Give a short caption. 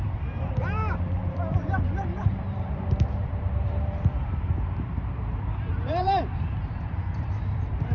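Players' shouts and calls across a soccer pitch, scattered and unclear, over a steady low rumble, with a few sharp thuds of the ball being kicked.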